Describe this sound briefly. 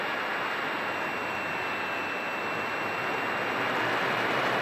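RC model airplane's motor and propeller heard from an onboard camera in flight: a steady high whine over rushing wind noise that swells and eases.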